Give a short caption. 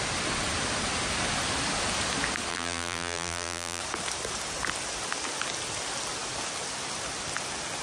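Steady rain falling, an even hiss throughout.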